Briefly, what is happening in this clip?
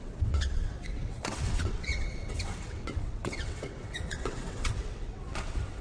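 Badminton rally.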